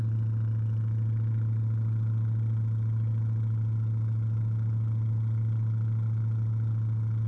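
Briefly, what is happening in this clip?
Lotus-badged Opel Omega saloon's engine idling steadily through its exhaust.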